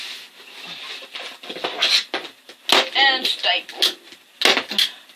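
Vinyl seat cover rustling as it is pulled over a four-wheeler seat, then a hand staple gun firing several sharp snaps into the seat base from about two and a half seconds in.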